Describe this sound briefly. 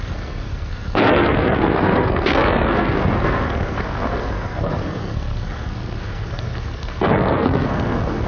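Four heavy gunfire reports in street fighting, each a sudden blast that rolls away in a long echo.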